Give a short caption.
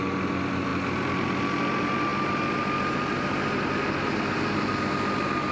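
Tractor-driven wheat thresher running steadily: a constant engine drone under a high, slightly wavering whine from the threshing machine.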